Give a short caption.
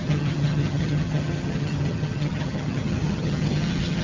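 Tram running along its track: a steady low rumble with fast clattering of wheels on rails.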